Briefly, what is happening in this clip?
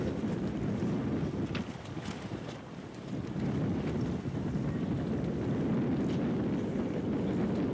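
Wind blowing across the camera microphone.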